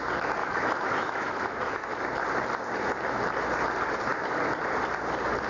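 Audience applauding: a steady, even patter of many hands clapping.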